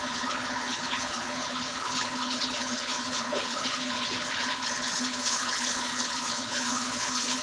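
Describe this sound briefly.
Water from a garden hose spraying onto a concrete pen floor and splashing over pigs: a steady running hiss.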